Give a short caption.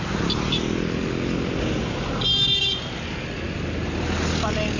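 Roadside traffic beside a moving bicycle: motorcycles and cars running close by, their engine pitch sliding up and down as they pass.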